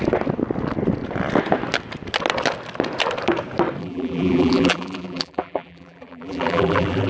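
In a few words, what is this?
paintball marker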